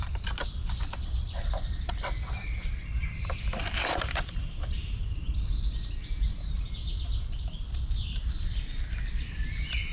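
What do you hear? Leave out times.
Forest ambience: birds chirping and calling over a steady low rumble, with scattered small clicks and taps.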